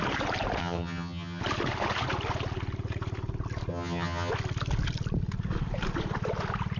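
Shallow seawater lapping and trickling around mangrove roots, with irregular splashes.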